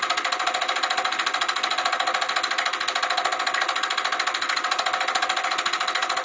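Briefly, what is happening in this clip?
Sankyo Dualux 1000 8mm film projector running, its mechanism making a rapid, even clatter over a steady hum.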